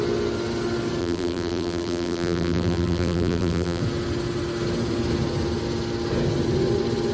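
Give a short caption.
Electric motors and hydraulic pump of a scrap-metal baler running with a steady hum and whine.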